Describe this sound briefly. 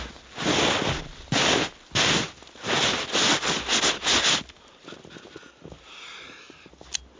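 Snow being dug and brushed aside by hand: a run of crunching, scraping strokes.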